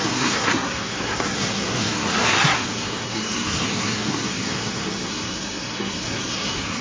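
A steady rushing, surf-like noise with one brief swell about two seconds in, gradually fading toward the end.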